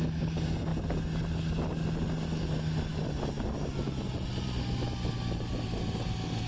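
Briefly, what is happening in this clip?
Ride-on rice transplanter's engine running steadily as the machine plants seedlings in a flooded paddy.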